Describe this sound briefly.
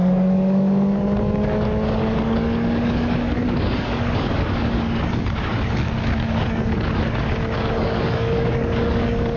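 Motorcycle engine running at a steady cruise under heavy wind noise on the microphone.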